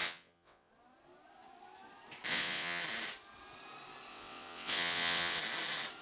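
MIG welder welding steel in three short runs, each a burst of arc noise about a second long, with short pauses between.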